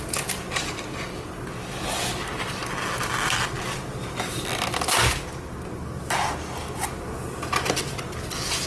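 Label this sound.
cardboard box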